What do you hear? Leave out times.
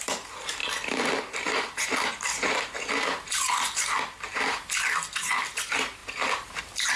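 Close-up crunching of clear ice being bitten and chewed, a rapid, irregular run of sharp cracks and crunches throughout. Ice chunks knock against a cut-down plastic bottle as they are picked out.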